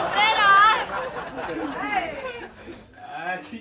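Young people chattering and laughing, with a high-pitched wavering squeal of voice about half a second in.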